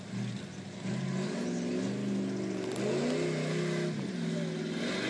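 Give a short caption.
Lifted pickup truck's engine revving hard in a mud pit, its pitch climbing and falling again and again as the driver works the throttle.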